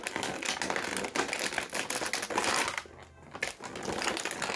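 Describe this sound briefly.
Plastic toy packaging crinkling and crackling as it is torn open by hand.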